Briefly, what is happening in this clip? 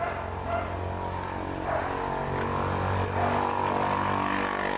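Road traffic heard from a moving bicycle.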